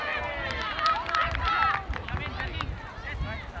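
Several voices shouting and calling out at once, overlapping and high-pitched: sideline spectators and players yelling during play.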